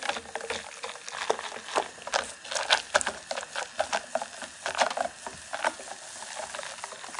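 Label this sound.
whisk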